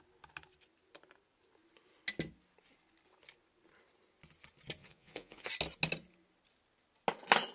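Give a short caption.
An airsoft AEG's metal gearbox and small parts being handled on a work mat.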